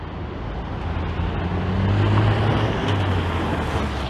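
A Ford Focus RS with its 2.3 EcoBoost turbocharged four-cylinder drives toward and past, its engine a steady low note over broad road noise, growing louder through the first half.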